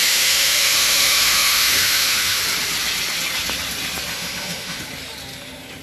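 Steady hiss of compressed air from a paint spray gun applying the textured finish coat to speaker boxes, fading away gradually over the last few seconds.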